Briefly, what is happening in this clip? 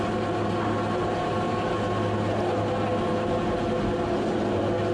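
Terminal machinery of the Rocky Mountain SuperChair, a detachable quad chairlift, running as chairs pass through and around the wheel: a steady mechanical hum with several steady whining tones over it.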